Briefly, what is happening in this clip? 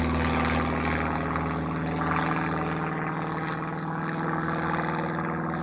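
Single-engine light sports plane climbing out after takeoff: its propeller engine runs at a steady low pitch overhead and grows steadily fainter as the plane flies away.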